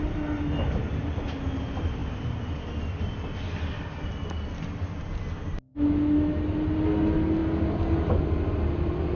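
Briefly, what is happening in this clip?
Electric train running, heard from inside the carriage: a steady rumble with a motor whine that slides down in pitch.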